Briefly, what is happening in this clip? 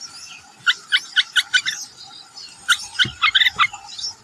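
Nestling songbirds begging.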